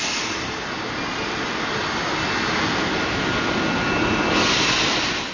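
Compressed air hissing in two bursts from the joined automatic couplers of two ICE high-speed trainsets: one at the start, another near the end. A steady low rumble from the standing trains runs underneath, and the sound cuts off suddenly just before the end.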